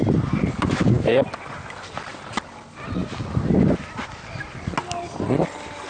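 A short spoken "ja", then a quieter stretch with soft voices, broken by a few short, sharp knocks of a tennis ball struck by a racket.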